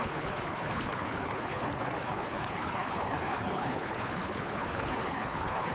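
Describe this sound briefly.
Steady background hiss with faint high ticks scattered through it.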